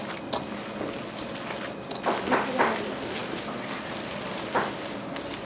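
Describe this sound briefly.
Kitchen food-preparation sounds over a steady background hiss with a faint hum.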